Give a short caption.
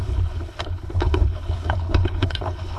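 Inflatable Tiwal 3 sailing dinghy under way: water splashing and slapping against the hull in uneven surges, over a steady low rumble of wind on the microphone.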